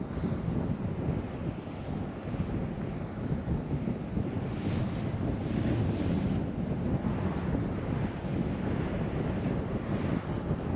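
Steady road and wind noise of a car driving, with wind rumbling on the microphone.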